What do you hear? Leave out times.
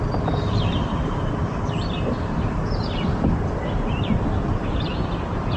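Several birds singing from the shoreline, a steady stream of short, quick chirps and trills, over a low steady rumble.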